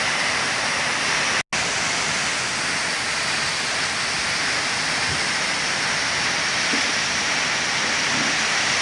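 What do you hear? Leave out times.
Torrential rain with strong gusting wind in a thunderstorm: a loud, steady hiss of downpour through palm and other trees.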